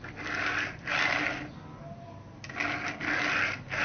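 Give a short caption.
Plastic toy tricycle being worked by hand, its mechanism clicking and rattling.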